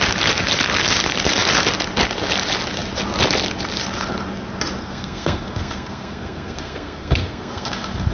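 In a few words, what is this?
baking parchment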